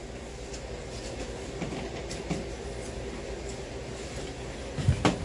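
Steady low hum and whoosh of an electric fan left running for white noise. A few faint clicks and a low thump near the end come from plugs and cords being handled.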